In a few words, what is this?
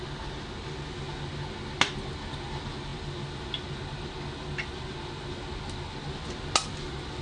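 frying garlic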